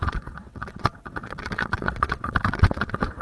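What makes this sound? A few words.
footsteps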